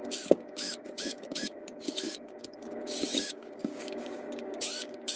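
A cordless drill/driver spinning in a rapid series of short bursts, each a brief rising-and-falling motor whine, as it backs screws out of a plastic tool housing. A couple of sharp clicks from the bit and screws come in between.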